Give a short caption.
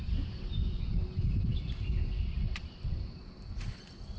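Steady high-pitched insect chorus, with a low rumble swelling and fading and a few scattered sharp clicks.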